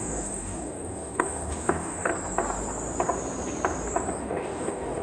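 Celebratory gunfire across a city at night: about ten single shots, cracking irregularly from about one and a half seconds in, over a steady wavering high-pitched whine and low background rumble.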